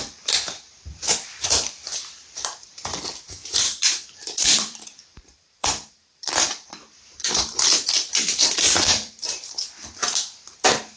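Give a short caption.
Broken plastic toy-train pieces crackling and snapping under a Nike Air Force 1 sneaker's sole as it treads and grinds on the pile, in bursts of rapid clicks with short pauses between them.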